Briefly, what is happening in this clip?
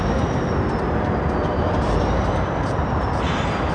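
Union Pacific diesel-electric road-switcher locomotive's diesel engine running loudly and steadily, a dense rumble with a high whine that rises and falls slowly over it. It is being readied for work, pouring out heavy exhaust smoke.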